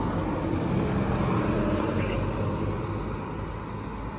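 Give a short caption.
City buses in street traffic: one bus passes.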